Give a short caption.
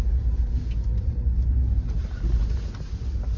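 Car interior noise while driving: a steady low road and engine rumble.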